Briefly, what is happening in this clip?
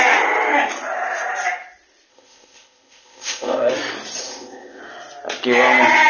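Hungry ewes bleating for their feed.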